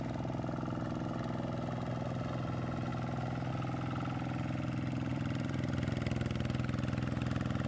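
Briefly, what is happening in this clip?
Vikyno RV125-2 single-cylinder diesel engine of a two-wheel hand tractor running steadily under load as it puddles a flooded paddy field with cage wheels.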